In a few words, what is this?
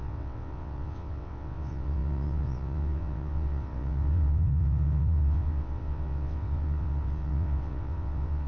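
rumble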